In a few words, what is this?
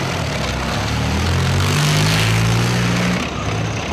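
armored vehicle engine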